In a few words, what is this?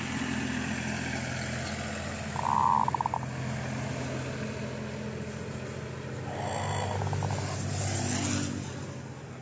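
rooster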